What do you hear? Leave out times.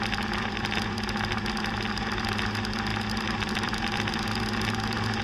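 Scooter engine running steadily while the scooter cruises at an even speed.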